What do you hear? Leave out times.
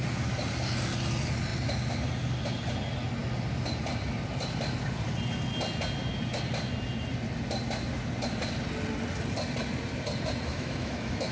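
Coaches of a passenger train rolling past at speed, the wheels clicking again and again over the rail joints above a steady low hum.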